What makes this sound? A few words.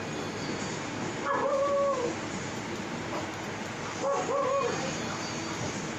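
dog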